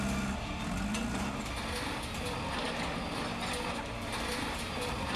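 Heavy earth-moving machinery, excavators and bulldozers, running in a dense, steady mechanical rumble that starts abruptly.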